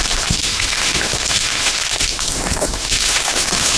Spider Horde (1 min) STEREO 01
A sound created to suggest a horde of spiders crawling over the ground.
If you desire to use it, please include a credit to 'The Black Dog Chronicles' and provide the link, here:
thank you to everyone who contributes to this community.
creeping, creepy, horde, horror, insect, scary, spider